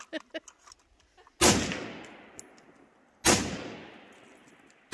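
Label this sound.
rifle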